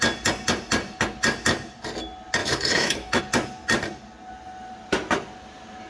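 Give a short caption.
Hammer striking welded steel plate.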